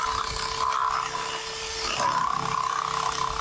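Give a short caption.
Electric drill running steadily with a constant whine, its bit boring and grinding into the wooden edge of a door through a mortising jig to cut the lock-body pocket.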